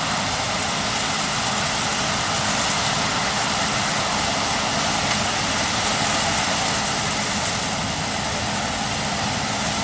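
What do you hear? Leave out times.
Case IH 9230 combine harvester running under load while harvesting peas: its diesel engine and threshing machinery make a steady, dense drone with a constant low hum, growing gradually louder.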